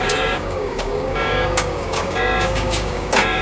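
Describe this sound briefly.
Solaris Urbino 8.9LE city bus driving, heard from inside: steady engine and road noise with scattered knocks and rattles.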